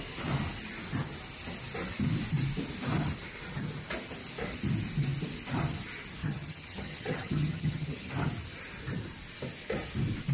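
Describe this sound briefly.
Automatic KN95 mask production line running.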